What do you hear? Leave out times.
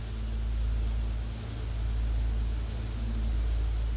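Motorboat engine droning steadily.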